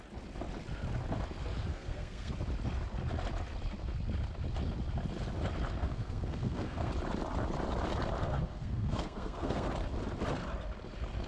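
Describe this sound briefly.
Mountain bike descending a dirt forest trail: wind rushing over the camera microphone and tyres rumbling over the ground, with frequent knocks and rattles from bumps.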